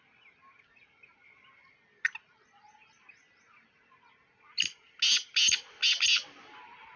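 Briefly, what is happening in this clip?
Black francolin calling.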